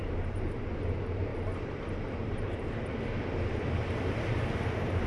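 Steady low rumble of city street ambience, an even background roar of traffic and trains with no single event standing out.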